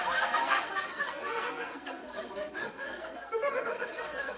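Comedy club audience laughing at a punchline, the laughter easing off after about three seconds.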